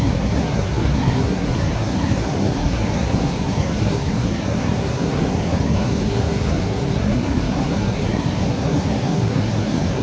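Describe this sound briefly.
Water rushing steadily out through the sluices beneath a river lock's closed steel mitre gates as the lock chamber is emptied: a continuous, even roar of churning water with no pauses.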